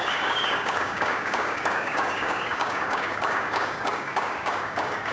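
Audience applauding, a dense run of clapping that begins to die away near the end.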